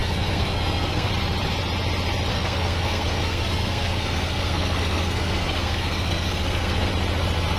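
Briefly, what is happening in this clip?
Homemade band sawmill driven by a diesel engine, running steadily as the band blade saws lengthwise through a squared log of wadang wood, with an even low engine hum under the noise of the cut.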